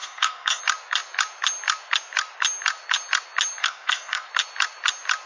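Rapid, even mechanical ticking, about four to five ticks a second.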